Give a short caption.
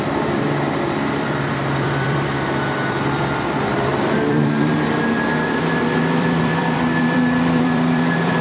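Diesel train engine running steadily at a station, with a low, even hum.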